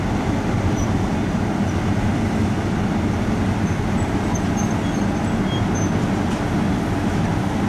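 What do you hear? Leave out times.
EP07 electric locomotive running slowly at close range.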